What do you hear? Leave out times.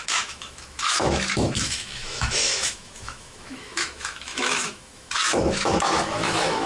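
Sharp plastic and metal clicks and knocks of Beyblade spinning tops and launcher being handled.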